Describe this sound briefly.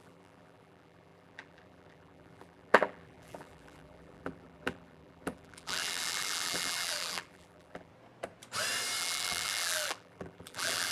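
Cordless drill-driver unscrewing a laptop's bottom-case screws in three short runs, its motor whining up and winding down each time. Before it, faint clicks and taps of hands handling the plastic case, with one sharper click shortly before the drill starts.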